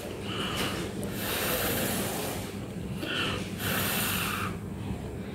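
A man breathing close to the microphone: a few soft, hissy breaths in and out through the nose, the strongest near the end.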